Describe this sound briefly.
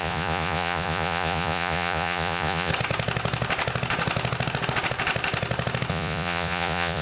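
Briggs & Stratton 3.5 hp horizontal-shaft flathead four-stroke engine on a minibike being started.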